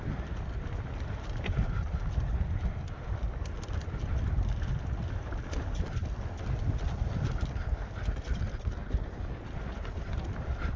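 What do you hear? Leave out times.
Wind rushing over the microphone of a camera riding on a mountain bike during a fast enduro descent, with scattered clicks and rattles from the bike over the trail.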